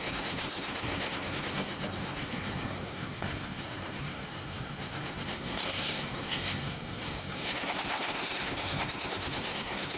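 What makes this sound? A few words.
pencil on paper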